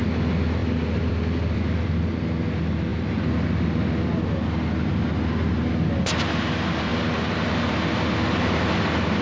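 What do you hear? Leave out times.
Piston engine and propeller of a high-wing single-engine light aircraft droning steadily in flight, heard inside the cabin.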